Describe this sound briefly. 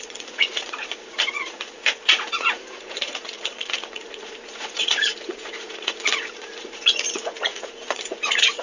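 Small birds chirping and twittering in short spells, with scattered sharp clicks and knocks.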